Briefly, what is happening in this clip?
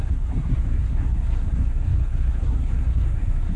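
Sailboat's engine running steadily as the boat motors slowly into its berth: a low, even rumble.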